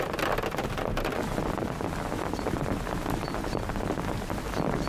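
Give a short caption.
Rain falling, with a dense patter of drops striking a surface close by.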